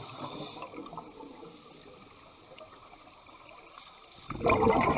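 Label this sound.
regulator bubbles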